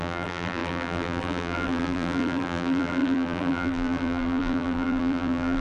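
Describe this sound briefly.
Boeing 767-300 twin jet engines running steadily through its landing and rollout.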